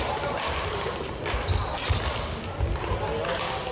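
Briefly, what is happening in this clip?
Badminton play in a large, echoing sports hall: sharp racket hits on shuttlecocks, frequent and irregular, from this and neighbouring courts, over a constant babble of voices.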